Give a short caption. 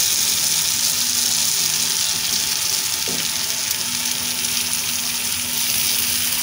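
Stuffed pita-bread pizza pockets sizzling steadily in a frying pan over a low flame.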